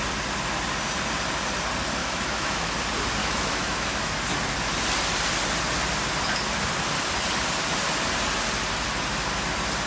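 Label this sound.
water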